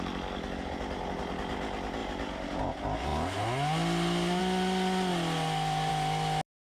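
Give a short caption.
Stihl MS 193 T top-handle chainsaw with a dime-tip carving bar cutting into red cedar.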